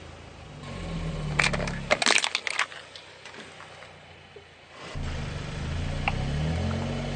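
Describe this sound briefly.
A car's engine running low as it creeps forward.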